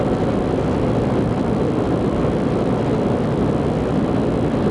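Zenith CH 750 Cruzer light aircraft in flight: a steady drone of engine, propeller and rushing air.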